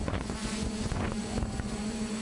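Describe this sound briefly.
Multicopter drone's motors and propellers humming steadily, picked up by the drone's own onboard camera, with wind noise over the microphone.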